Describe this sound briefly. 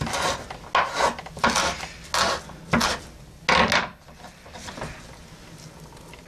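Chef's knife chopping fresh cilantro on a wooden cutting board.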